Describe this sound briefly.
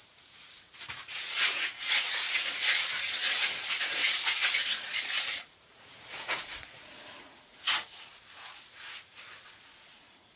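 A steady high-pitched insect chorus, with two long stretches of rough scraping and several sharp knocks from hand work with building materials.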